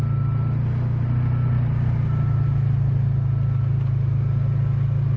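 Vehicle engine and road rumble heard from inside the cab as it drives slowly over a dirt construction road: a loud, steady low drone. Over it, a faint high beep repeats about once a second.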